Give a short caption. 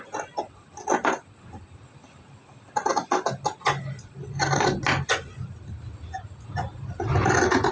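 Large steel tailor's scissors cutting cloth in short snips, the blades clicking shut, in irregular bursts with pauses between.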